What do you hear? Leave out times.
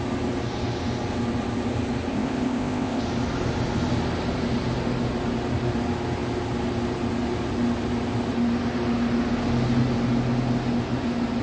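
Steady machine-shop drone: industrial machinery running with a constant low hum and a few steady tones over an even hiss.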